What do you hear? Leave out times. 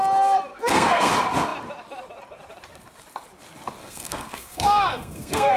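A long drawn-out yell.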